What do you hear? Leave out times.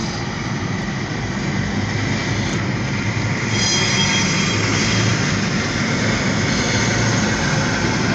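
Alco diesel switcher locomotive running light as it moves off along the track.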